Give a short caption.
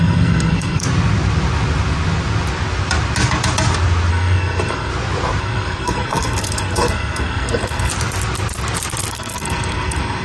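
Tiny plastic pieces of a miniature toy kitchen set, including a small clear mug and bottle, clicking, tapping and rattling as they are picked up and set down on a small plastic table. The clicks come scattered and irregular.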